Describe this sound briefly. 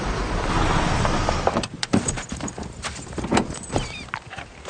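Subaru SUV driving on a dirt track.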